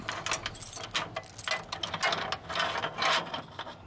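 Key turning in a padlock and the lock being worked off a steel gate chain: an irregular run of metallic clicks, scrapes and chain rattles.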